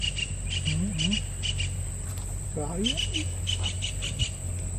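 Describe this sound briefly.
Insects calling.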